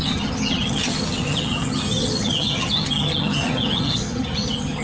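Songbirds chirping and singing again and again over a steady low hum, with a sharp click about a second in.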